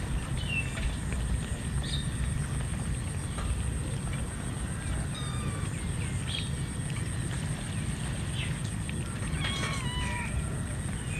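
A pack of cats eating from a heap of rice, heard against a steady low rumble and a thin steady high whine. Short, high, bird-like chirps come and go, with a small cluster of falling chirps near the end.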